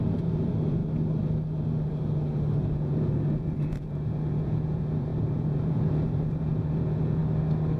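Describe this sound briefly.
Renault Mégane RS 250's turbocharged 2.0-litre four-cylinder engine heard from inside the cabin while driving along a winding road.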